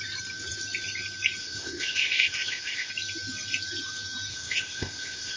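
Kitchen tap running into a sink, with light splashes and a few small knocks as a fish is cleaned under the water.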